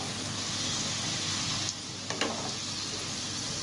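Egg-battered potato fries deep-frying in hot oil in a karahi, a steady sizzle, while a wooden spatula turns them in the pan. A couple of sharp knocks come about halfway through.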